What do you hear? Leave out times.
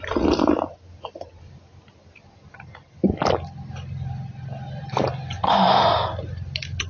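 Mouth and breath sounds of someone whose mouth is burning from extreme chilli heat.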